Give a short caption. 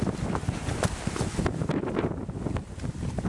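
Wind buffeting the microphone: a loud, gusting rumble, with scattered short clicks.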